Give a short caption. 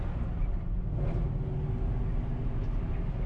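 1950 Ford F2 pickup's flathead V8 running under way, heard from inside the cab with road and wind noise.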